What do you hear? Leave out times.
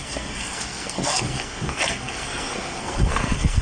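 Scattered rubbing, scraping and knocking of a spin mop being worked over a van's floor.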